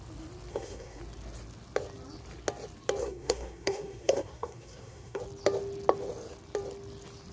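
Wooden spatula stirring pork strips in an aluminium wok, knocking and scraping against the pan in irregular strokes from about one and a half seconds in, with the metal ringing steadily between strokes. The pork sizzles softly underneath as it fries.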